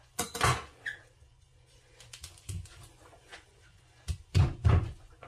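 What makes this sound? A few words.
kitchen utensils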